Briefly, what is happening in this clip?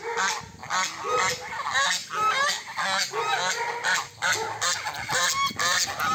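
A flock of domestic swan geese (Chinese geese) honking without pause, many short calls overlapping one another.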